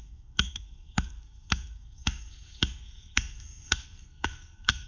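Baton striking the spine of a knife about twice a second, about ten sharp knocks in a row, driving the blade through a knot in a piece of firewood.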